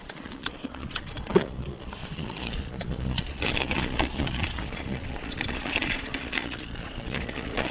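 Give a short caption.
Mountain bike riding down a rough, rocky trail: tyres on rock and dirt with constant clatter and rattling from the bike, getting louder as it picks up speed.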